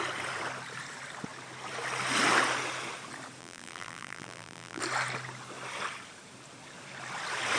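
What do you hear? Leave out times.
Small waves of a calm sea washing onto the beach.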